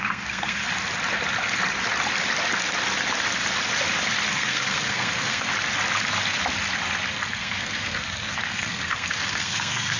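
Pork pieces sizzling in hot fat in a large stainless steel pot, seared at high heat, a dense steady frying hiss dotted with many small crackles and pops. A low steady hum runs underneath.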